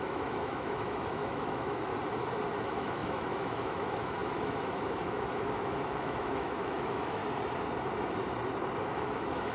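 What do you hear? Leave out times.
Handheld gas torch lit and burning with a steady hissing rush of flame, which starts abruptly and holds even. The flame is played against a wooden stick coated with a homemade Starlite-type heat-shield paste.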